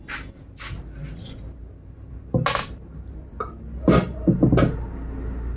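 A few faint taps, then several sharp knocks and clinks of a glass bottle and metal kitchenware being handled on a table. The loudest clink, a little over four seconds in, rings briefly.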